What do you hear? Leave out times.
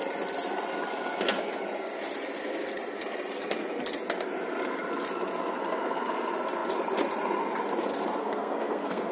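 Electric tubular motor of an exterior aluminium roller shutter running steadily as it winds the shutter up, with scattered clicks from the moving slats. The shutter is rolling up freely and evenly now that its seized end brackets work again.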